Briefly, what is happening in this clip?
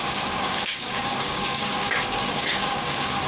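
High-voltage arcing from a microwave oven transformer driven at full power through an LG Philips 42-inch plasma panel: irregular sharp crackles and snaps over a steady electrical buzz.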